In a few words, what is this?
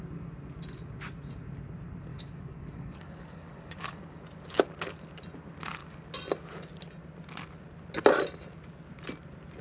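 kitchen utensils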